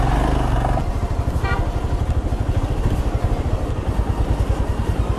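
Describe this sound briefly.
Motorcycle engine running with a steady, fast exhaust pulse as the bike rides along a wet road.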